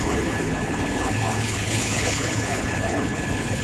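Steady splashing of small fountain jets in a shallow pool, with a background murmur of many people's voices.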